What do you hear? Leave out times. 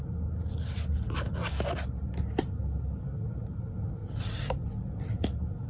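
Tarot cards sliding against each other as single cards are moved from the front of the deck to the back.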